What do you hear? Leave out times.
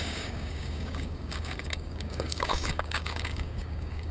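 Aluminium mess-kit pots and lids being handled: scattered light clicks and rustles.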